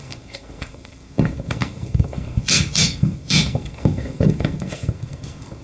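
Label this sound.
phone prying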